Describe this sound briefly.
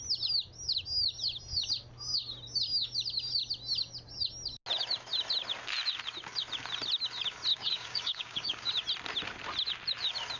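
A brood of day-old chicks peeping nonstop.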